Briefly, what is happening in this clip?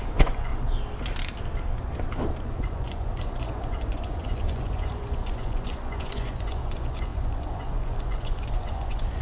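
Scattered clicks and clinks of metal hand tools and a ratchet working at an MGB engine's spark plug wires and spark plugs, over a steady low hum.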